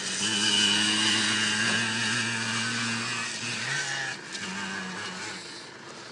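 A vehicle engine running steadily close by, its pitch dropping briefly and then rising again about three and a half seconds in.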